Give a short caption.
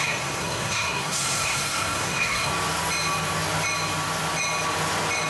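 A diesel freight locomotive approaches and passes close by, its engine growing steadily louder.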